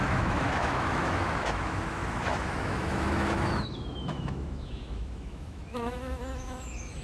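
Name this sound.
birds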